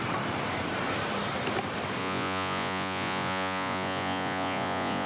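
Steady street traffic noise: cars and motorbikes passing along the road, with a low engine drone joining about three and a half seconds in.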